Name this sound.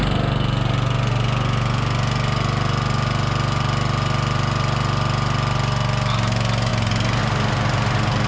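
lawn tractor engine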